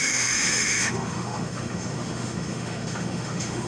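A drag on a Fishbone rebuildable dripping atomizer with a 0.34-ohm coil: air hissing through the airflow holes past the firing coil. The hiss stops sharply about a second in, leaving only a faint hiss.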